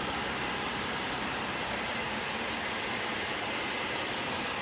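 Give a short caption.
A 2014 Cummins ISX15 15-litre inline-six diesel engine running steadily on a test stand, with a faint high whine over the diesel note. It is a used engine on its test run, which the seller says runs excellent.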